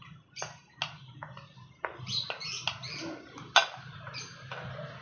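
Wooden spatula scraping and knocking against a glass bowl as noodles are pushed out into an aluminium mess tin: scattered scrapes and taps, the loudest knock about three and a half seconds in.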